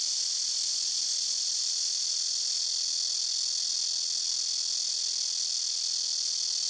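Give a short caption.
Black cicada (Cryptotympana atrata) calling.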